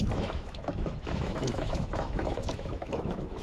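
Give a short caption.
Wind buffeting the microphone and water sloshing and splashing against a small boat's hull at sea, with scattered knocks and slaps.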